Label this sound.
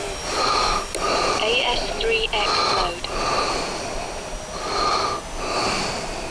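RC airplane motor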